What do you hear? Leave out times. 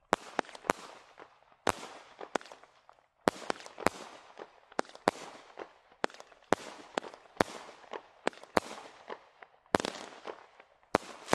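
Standard Fireworks 'Avatar' multi-shot firework cake firing.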